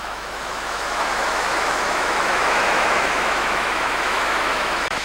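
Sea water washing against the rocks and quay: a rushing noise that swells to a peak about halfway through and then eases off.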